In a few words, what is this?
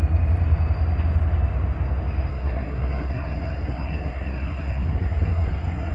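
diesel locomotive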